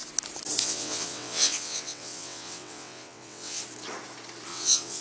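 Handling noises: about half a dozen short papery rustles and scrapes, spaced irregularly.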